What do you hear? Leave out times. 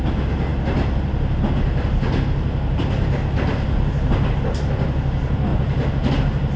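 Diesel engine of a KiHa 40 series railcar (KiHa 40-587) pulling steadily with the train under way, heard on board: a steady low drone, with repeated clicks of the wheels over rail joints.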